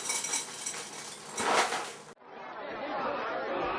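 Dry cereal rattling out of its cardboard box into a bowl, loudest a little before two seconds in. The sound then cuts abruptly to muffled voices from a television.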